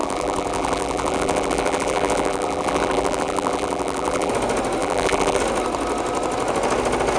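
Bernina B 790 PRO embroidery machine stitching steadily at speed, sewing the placement line of a design through a hooped towel and stabilizer. A single sharp click comes about five seconds in.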